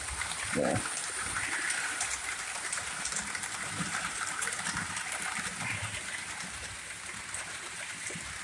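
Model trains running on the layout track: a faint, steady whir and rolling hiss from their motors and wheels, with a few light clicks.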